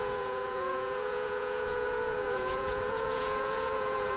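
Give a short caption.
Multirotor drone's motors and propellers whining steadily. Several close pitches drift up and down together as the throttle changes.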